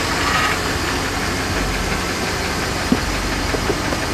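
Vehicle engine idling steadily, with a few light clicks a little after three seconds in.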